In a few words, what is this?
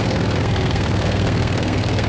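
radial engine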